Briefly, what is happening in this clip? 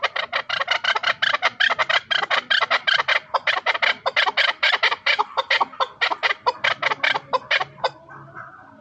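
Young chukar partridge calling.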